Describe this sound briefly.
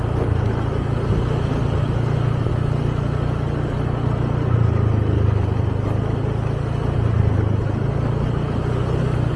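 Small motorbike engine running steadily under way.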